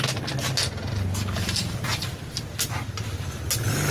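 Wooden xiangqi pieces clacking as they are set down on the board and lifted in quick play, a handful of sharp clicks about a second apart. A steady low hum runs underneath.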